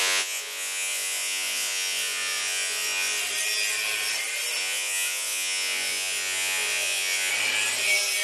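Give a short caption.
Angle grinder with a cut-off wheel cutting through a steel tube, running steadily under load with its pitch wavering as the wheel bites.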